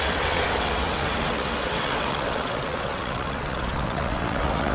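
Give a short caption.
Road and traffic noise heard while riding along a city street.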